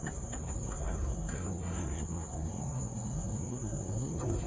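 Steady high-pitched trilling of insects such as crickets, with a low wind rumble on the microphone and a few faint clicks.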